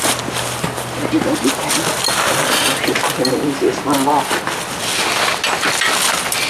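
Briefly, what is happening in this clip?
Scattered faint clicks and rustles of hooves and boots shifting on leaf-covered ground as a miniature zebu cow has its back foot held up.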